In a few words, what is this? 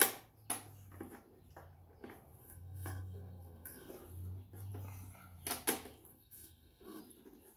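hand tool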